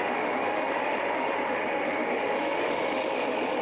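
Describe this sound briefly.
Steady, dense background din of a busy indoor exhibition hall, with the running noise of RC model vehicles mixed in.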